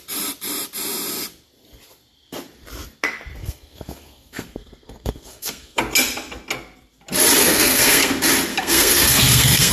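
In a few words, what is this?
tractor engine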